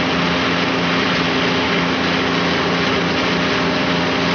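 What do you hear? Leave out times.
Steady loud drone of a DAF combi jetting-and-vacuum tanker's engine and pumps running, with water hissing and splashing as a drain is jetted and a grease trap is sucked out.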